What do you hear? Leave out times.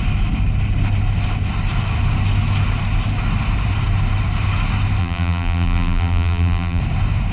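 Vehicle driving on beach sand, heard from the vehicle itself.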